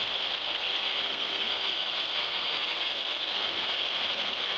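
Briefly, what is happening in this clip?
Portable jobsite table saw running steadily, its blade ripping a long board lengthwise.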